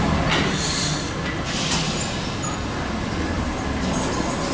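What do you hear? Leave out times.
RATP MF67 metro train running alongside a station platform, a steady rumble of wheels on rails.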